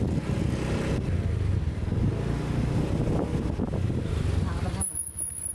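Motor scooter running as it is ridden, heard close up as a loud, even rush of engine and wind noise on the microphone. It cuts off abruptly about four and a half seconds in.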